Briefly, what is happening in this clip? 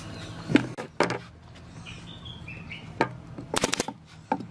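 An air compressor's motor runs with a steady pitched hum.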